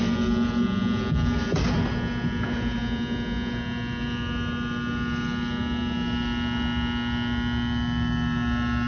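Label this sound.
electrical hum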